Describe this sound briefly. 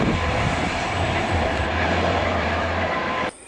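Electric multiple-unit local trains passing at speed.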